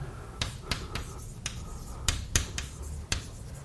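Chalk writing on a blackboard: a string of faint, short taps and scratches, irregularly spaced, as a short note is chalked up.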